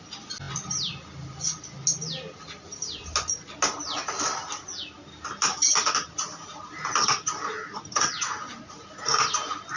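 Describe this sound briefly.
Large tailor's scissors cutting cotton cloth: repeated sharp snips and clicks of the blades. Birds chirp in the background.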